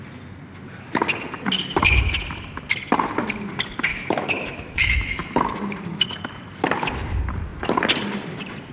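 Tennis serve and rally: after a quiet start, the ball is struck by rackets and bounces on the indoor hard court again and again from about a second in, with short squeaks of players' shoes on the court between the hits.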